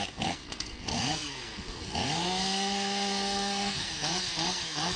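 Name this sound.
chainsaw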